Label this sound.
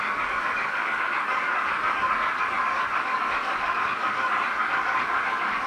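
model train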